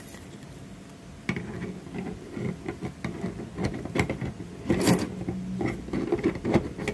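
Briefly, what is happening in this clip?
3D-printed plastic chassis parts being handled and pushed together: scattered clicks and knocks, with scraping and rubbing as the extrusion bars and motor clamps slide into the brackets.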